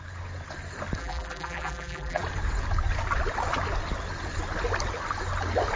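Sea water washing and gurgling, gradually getting louder, with small scattered splashes.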